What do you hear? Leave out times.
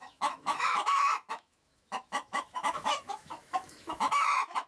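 Chickens clucking in short, repeated calls.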